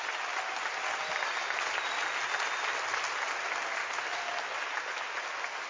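Audience applauding steadily in a large hall, the clapping tapering off slightly near the end.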